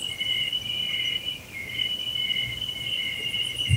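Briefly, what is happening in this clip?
Night insects, crickets, chirping faintly.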